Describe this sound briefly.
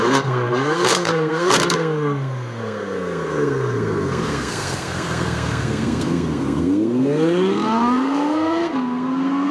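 Performance-car engines revving hard in turn, the pitch swinging up and down.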